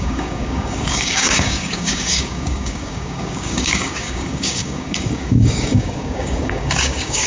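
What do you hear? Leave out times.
Glossy paper pages of a printed catalogue being handled and turned: a series of short, irregular rustles and flicks.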